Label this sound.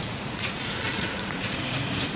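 crochet hook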